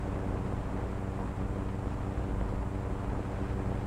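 Steady low hum and hiss of an old optical film soundtrack, with no distinct sound event.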